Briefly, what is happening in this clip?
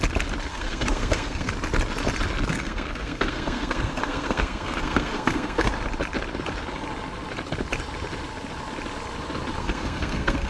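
Mountain bike riding down a rough dirt trail: tyres on the dirt, with the bike rattling and clattering over bumps in many sharp knocks, and low wind rumble on the microphone.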